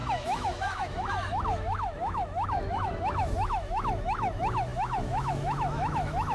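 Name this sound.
fire truck siren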